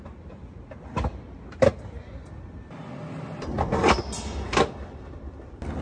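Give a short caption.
Skateboard wheels rolling over concrete with a steady rumble, broken by many sharp clacks of the board popping, landing and striking stone ledges, and the trucks grinding along ledge edges.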